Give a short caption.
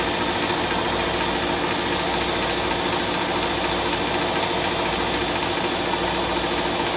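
Work Sharp Ken Onion Elite electric belt knife sharpener running steadily with a cloth honing belt loaded with green honing compound, as a chef's knife is drawn through its edge guide.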